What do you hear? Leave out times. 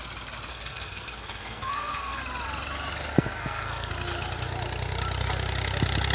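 A small farm tractor's diesel engine running steadily under load as it pulls a tillage implement through the soil.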